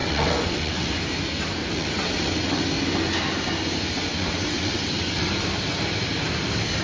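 Arc welding crackles briefly at the start, then stops. A loud, steady workshop din carries on throughout, echoing in a steel compartment.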